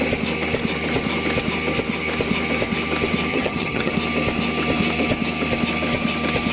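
Ruston Hornsby-type black stationary oil diesel engine running steadily, with an even, rapid beat of clicks from its valve and fuel-pump gear.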